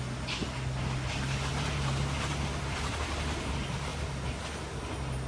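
Vehicle engine running steadily at low speed on a rough concrete track, with short knocks and rattles over the bumps.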